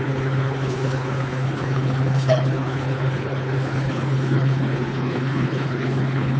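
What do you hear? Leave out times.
ThyssenKrupp elevator.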